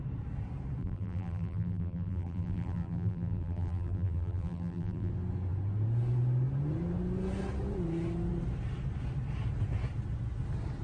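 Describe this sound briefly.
2009 Nissan GT-R's twin-turbo V6 heard from inside the cabin while driving, over steady road noise.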